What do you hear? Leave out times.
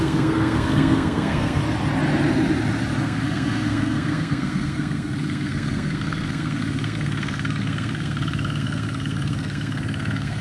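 An engine running steadily throughout.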